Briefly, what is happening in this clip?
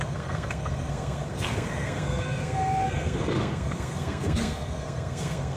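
Inside a JR West 227 series electric train: a steady low rumble.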